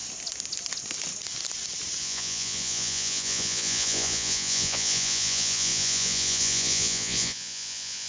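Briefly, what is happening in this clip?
Open twig fire crackling and popping under a green bamboo tube of roasting eggs, with a steady high hiss of steam and sizzling from the heated bamboo.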